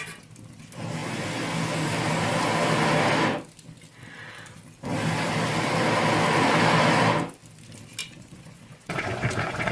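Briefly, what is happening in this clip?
Wood fire crackling and hissing in an open stone hearth, with many small pops.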